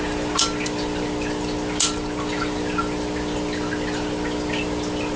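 Two sharp clicks about a second and a half apart, a disposable flint lighter's spark wheel being struck, over a steady low electrical hum.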